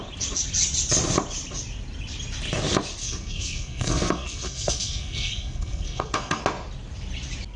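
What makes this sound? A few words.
chopping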